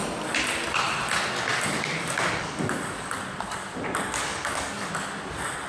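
Table tennis rally: the ball clicks sharply off the bats and the table in quick, irregular succession.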